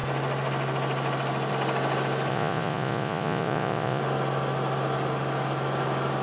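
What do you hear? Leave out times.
Helicopter engine and main rotor running, heard from inside the cabin: a loud, steady drone with a strong low hum that holds through the descent to landing.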